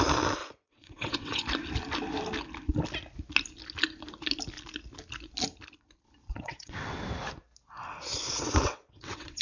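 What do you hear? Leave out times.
Close-miked eating of spicy ramyun noodles.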